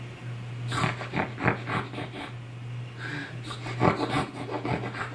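A woman nuzzling a baby, making quick kissing smacks and snuffling breaths in two flurries, over a steady low hum.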